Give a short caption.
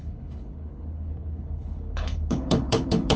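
Rusty bolts, nuts and washers being removed by hand from a steel base plate: scattered metal clinks, knocks and scrapes.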